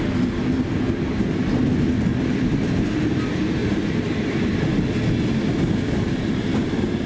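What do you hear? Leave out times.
EU43 (Bombardier TRAXX) electric locomotive hauling a passenger train out of a station.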